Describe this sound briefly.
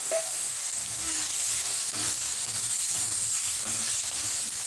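Chicken, tomatoes and onion sizzling in oil in a wok while a wooden spatula stirs them, scraping and knocking against the pan again and again.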